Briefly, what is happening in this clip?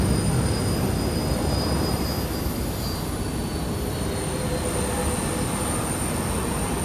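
Steady jet aircraft noise on an airport apron: a loud, even rumble with a thin, steady high whine over it.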